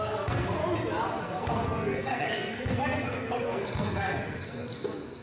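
Basketball dribbled on a sports hall floor, a bounce about once a second, with players' voices in the hall.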